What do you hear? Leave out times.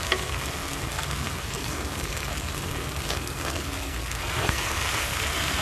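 Kimchi and rice sizzling in pork fat in a frying pan while being stirred with a wooden spatula, with occasional taps of the spatula against the pan.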